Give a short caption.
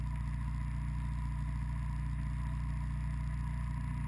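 A road vehicle's engine and road noise at steady cruising speed: one unbroken drone with no change in pitch or loudness.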